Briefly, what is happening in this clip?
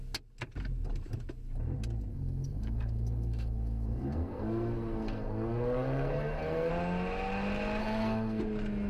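Honda Civic's four-cylinder engine through a straight-through exhaust with the rear silencer removed, heard from inside the cabin. It revs up through the gears.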